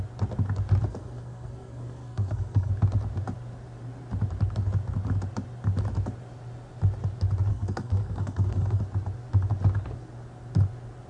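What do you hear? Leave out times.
Computer keyboard being typed on in quick bursts of keystrokes.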